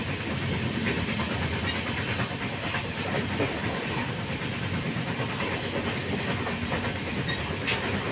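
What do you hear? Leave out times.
Steady running noise of a moving passenger train, heard from inside the carriage: wheels on the track and the rattle of the coach.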